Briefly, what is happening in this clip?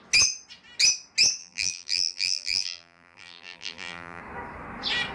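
Fischer's lovebirds calling: clusters of sharp, high chirps over stretches of rustling noise.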